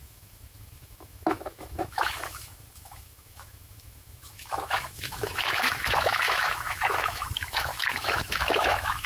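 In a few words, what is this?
water sloshing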